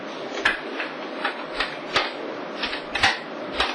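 Sharp plastic clicks from the keys or hook switch of a corded desk telephone being pressed, about nine at an uneven pace, over a steady tape hiss.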